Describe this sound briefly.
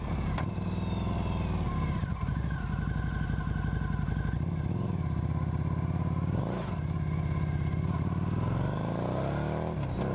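2008 Harley-Davidson Night Rod Special's liquid-cooled Revolution V-twin running under way, heard close from the rear footpeg.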